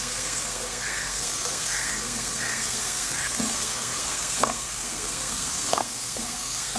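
Diced boneless chicken sizzling steadily in hot oil in a non-stick frying pan while a spoon stirs it, with the spoon knocking against the pan three times in the second half.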